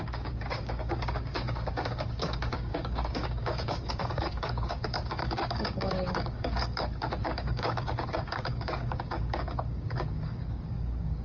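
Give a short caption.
Cat working a corrugated cardboard scratcher: a fast, irregular run of dry ticks and scrapes as claws catch and tear the cardboard.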